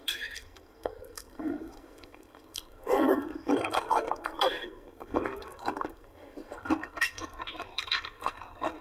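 A man chewing food with his mouth close to the microphone, in irregular spells from about three seconds in, with scattered small clicks.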